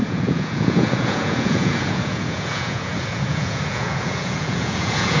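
Airbus Beluga's twin turbofan engines running at high power as the aircraft moves fast along the runway. It is a steady rushing jet noise with a faint whine, growing louder near the end.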